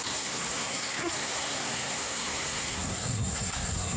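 Steady high-pitched insect drone, cricket-like, with a few sharp clicks about a second apart and a low rumbling noise near the end.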